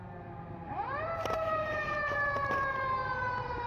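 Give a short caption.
Fire engine's mechanical siren, approaching and growing louder: a faint, slowly falling wail.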